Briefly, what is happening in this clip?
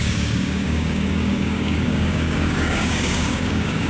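Heavy construction machinery engines, a bored-pile drilling rig and a wheeled excavator at work, running with a steady low drone. Motorcycles pass on the road close by several times, each rising and fading over it.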